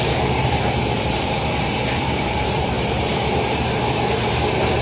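Handheld shower head spraying a steady stream of water onto a person's body, splashing off the skin as the soap is rinsed off.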